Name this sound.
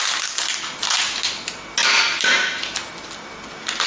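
plastic bag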